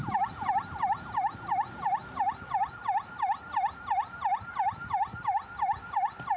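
Emergency-vehicle siren sounding a fast yelp: its pitch sweeps down and back up about three and a half times a second, loud and steady.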